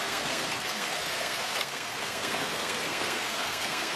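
Heavy rain mixed with small hailstones pouring down steadily, a dense, even hiss of drops and pellets striking surfaces.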